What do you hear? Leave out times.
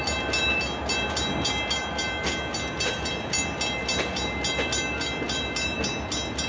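Freight train's boxcars rolling past, a steady rumble and rattle of steel wheels on the rails with faint high ringing tones over it.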